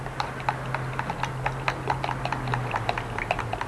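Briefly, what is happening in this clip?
Stir stick clicking and tapping against the sides of a plastic container as thinned gesso is mixed.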